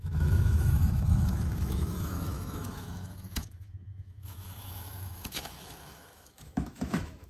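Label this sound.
box cutter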